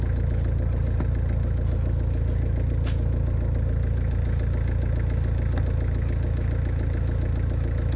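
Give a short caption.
1999 Jeep Cherokee XJ's 2.5-litre turbo-diesel engine idling steadily.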